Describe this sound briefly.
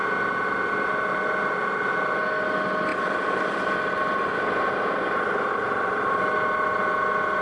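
Metal lathe running steadily with a steady whine while cutting aluminum stock.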